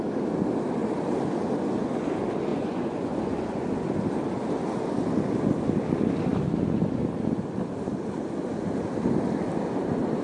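Sea waves washing against a rocky shore, a steady rush that swells and eases, with wind buffeting the microphone.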